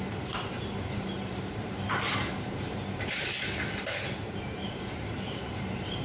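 Kitchen cookware and utensils clattering: a sharp click about half a second in, then a few short clinks and scrapes between about two and four and a half seconds in, over a steady low hum.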